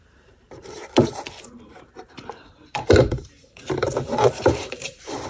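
Hands moving a covered craft box and glitter foam balls about on a tabletop: a few knocks and rubbing scrapes, the loudest knock about three seconds in, and a busier run of handling after it.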